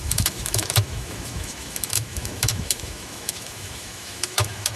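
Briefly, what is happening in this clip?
Thin split-wood kindling catching fire in a clay oven: irregular sharp crackles and pops.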